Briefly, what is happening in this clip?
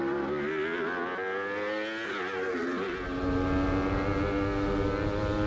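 Wolf GB08 Thunder hillclimb prototype's 1150 cc engine at racing revs, its note swinging repeatedly up and down in pitch as the car accelerates and slows through the bends.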